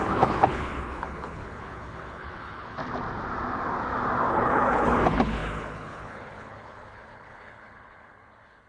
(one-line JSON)
{"title": "berlin, teltower damm: knesebeckbrücke - borderline: knesebeck bridge", "date": "2011-10-01 17:35:00", "description": "cars passing over a bump\nthe bridge was closed 1961-1990; reopened to traffic in june 1990 after the fall of the berlin wall\nborderline: october 1, 2011", "latitude": "52.40", "longitude": "13.27", "altitude": "34", "timezone": "Europe/Berlin"}